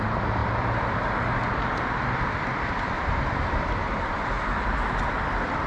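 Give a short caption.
Steady road traffic noise from passing vehicles.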